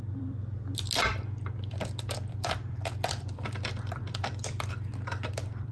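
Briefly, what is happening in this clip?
Crunching and crackling close to the microphone.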